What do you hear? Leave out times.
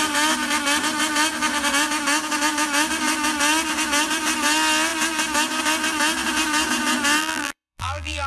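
Bosozoku-style customised motorcycles, a Honda CBX among them, with their engines held at high revs under rapid throttle blipping.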